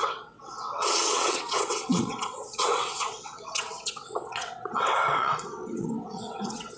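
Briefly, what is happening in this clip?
A person slurping instant ramyun noodles and chewing.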